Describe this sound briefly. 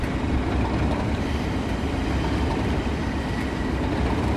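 Class 37 diesel locomotive's English Electric V12 engine running at the platform.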